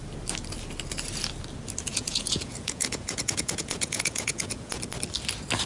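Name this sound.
pencil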